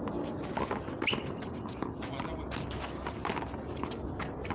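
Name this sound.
ball impact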